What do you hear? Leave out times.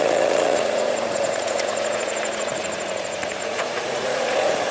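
Ferrari 599 GTB's naturally aspirated V12 running at low revs on its factory exhaust, with small rises and falls in revs.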